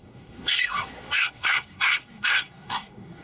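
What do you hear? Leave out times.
Maltese barking in short, sharp barks.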